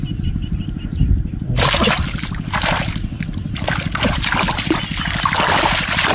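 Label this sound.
water splashing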